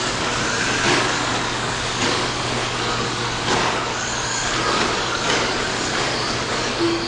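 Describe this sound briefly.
Electric Traxxas Slash RC short-course trucks racing on a dirt track: motor whine rising and falling with the throttle and a handful of sharp knocks, over a steady low hum.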